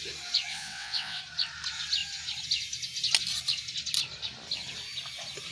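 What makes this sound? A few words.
bird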